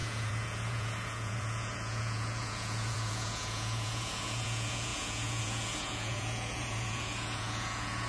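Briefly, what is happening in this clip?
Asphalt-paving machinery, a tandem road roller and an asphalt paver, running their diesel engines with a steady low hum.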